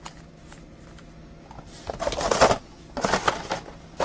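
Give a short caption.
Foil-wrapped trading card packs and their cardboard box being opened by hand: wrappers crinkling and tearing in irregular bursts, with a few sharp clicks and taps.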